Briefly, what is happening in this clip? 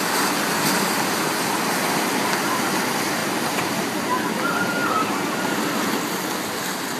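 Steady wash of small waves breaking and swirling over shoreline rocks, an even hiss of surf.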